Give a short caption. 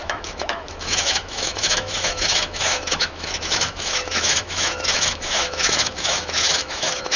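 Large-toothed straight handsaw cutting through a green log.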